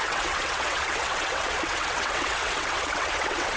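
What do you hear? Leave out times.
Small forest spring trickling over rocks.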